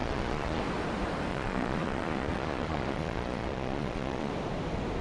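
Ocean surf breaking on the beach: a steady, loud rush of crashing waves.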